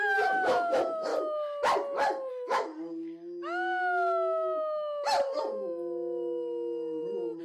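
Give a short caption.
Rottweiler howling.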